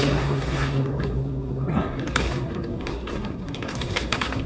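Shredded cheese being sprinkled over tortilla chips on a foil-lined sheet pan: faint, scattered light clicks and rustles, coming thicker in the second half.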